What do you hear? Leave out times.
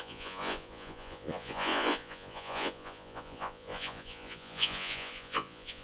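A person eating spicy instant noodles: slurping and chewing, with many short wet mouth clicks and smacks.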